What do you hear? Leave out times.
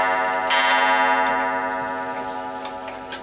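Twin-weight Vienna regulator wall clock striking on its gong: one single strike.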